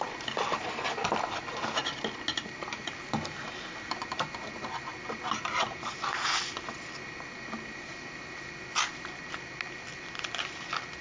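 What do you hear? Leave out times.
Plastic Lego Bionicle pieces being handled and snapped together by hand.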